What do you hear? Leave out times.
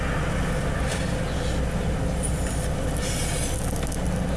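Steady low running hum inside a closed car's cabin.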